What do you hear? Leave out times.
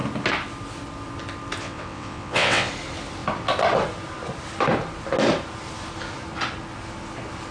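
Plastic parts of a vegetable chopper being handled and set down on a wooden tabletop: a series of irregular sharp knocks and clatters.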